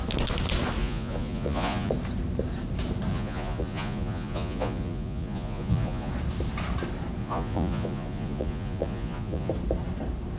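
Dry-erase marker writing on a whiteboard: faint, scattered squeaks and taps as the letters are written. A quick cluster of sharp clicks comes about half a second in.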